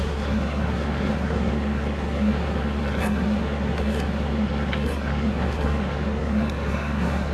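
A steady, unchanging low mechanical hum, with a few faint clicks over it.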